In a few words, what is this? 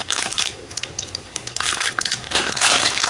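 plastic wrapper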